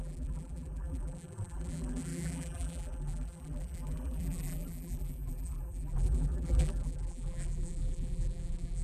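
Cabin noise inside a moving passenger vehicle: a steady low engine and road rumble, with a thump about six and a half seconds in.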